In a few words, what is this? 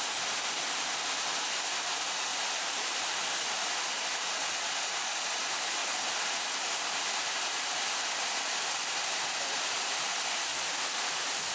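CNC router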